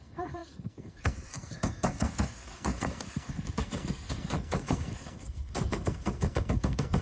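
Gloved hand repeatedly slapping and punching the fabric wall of a portable fabric shed to knock the snow off it: a fast, uneven series of dull thumps.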